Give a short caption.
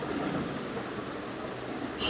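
Steady background noise, like room or distant traffic hum.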